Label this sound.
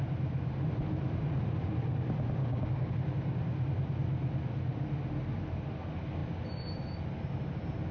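bus engine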